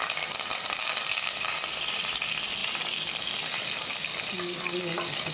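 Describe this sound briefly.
Curry leaves and green chilies sizzling and crackling in hot oil, the tempering of mustard seeds, fenugreek and chana dal, stirred with a spatula in a metal pot.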